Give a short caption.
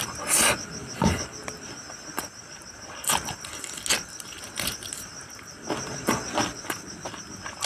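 A man eating rice and curry with his fingers: scattered short smacks and clicks of chewing and of fingers working the rice on a steel plate. Insects chirr steadily in the background.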